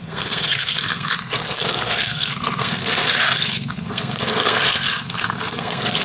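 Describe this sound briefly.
Hands mixing and squeezing raw bean sprouts with salt and a little water in a plastic bucket: irregular rustling and scraping.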